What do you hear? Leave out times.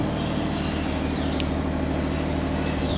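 Steady low mechanical hum with an even hiss, the constant background of a machine running in the workshop; a faint high whistle falls in pitch a few times.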